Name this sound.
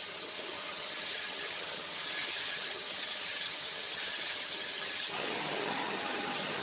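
paint sprayer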